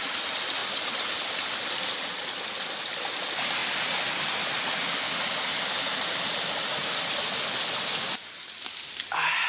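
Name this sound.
stream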